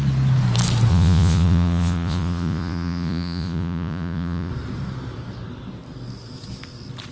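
A motor vehicle passing by: a low engine drone that swells to its loudest about one and a half seconds in, dips slightly in pitch and slowly fades. Light crackles and a few short high chirps sound over it.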